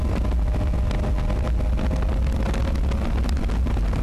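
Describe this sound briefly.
Subaru EJ22 flat-four engine in a converted VW Type 2 bus, heard from inside the cab while cruising at highway speed: a steady engine drone over heavy road and wind rumble.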